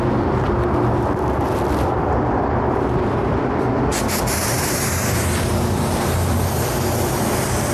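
Iwata spray gun, 1.3 set at about 20 PSI, spraying black sealer: a loud steady air hiss starts about three and a half seconds in, stops briefly near the end and starts again, with short clicks of the trigger before it. A steady low rumble of the paint booth's air runs underneath.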